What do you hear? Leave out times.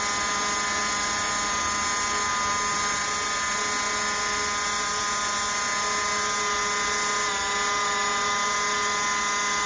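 Small CNC router spindle running with a steady high whine made of several tones while its bit carves a white foam block.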